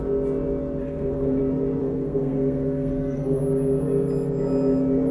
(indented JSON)
{
  "title": "Серпуховская Застава, Москва, Россия - Sitting at a tram station",
  "date": "2020-09-27 13:45:00",
  "description": "Sitting at a tram station and waiting for the tram home. Church bells can be heard as well as cars passing by and some iron screach. Finally my tram comes.",
  "latitude": "55.71",
  "longitude": "37.62",
  "altitude": "129",
  "timezone": "Europe/Moscow"
}